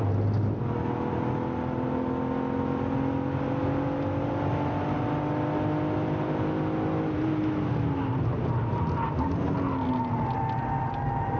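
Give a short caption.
BMW E36 328i's straight-six engine heard from inside the cabin at track pace, its revs climbing and falling with gear changes and braking. Tyres squeal with a wavering whine through the corners at several points.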